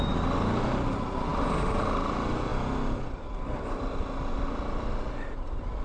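BMW G 310 GS's single-cylinder engine running as the motorcycle rides through city traffic, with road and wind noise; the sound eases a little about two and a half seconds in.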